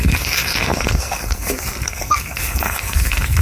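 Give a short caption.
Several one-month-old puppies lapping and slurping milk from a bowl together: a busy, irregular run of small wet clicks.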